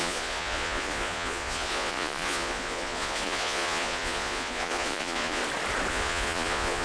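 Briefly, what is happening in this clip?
Small lake waves lapping and splashing against a rock shoreline.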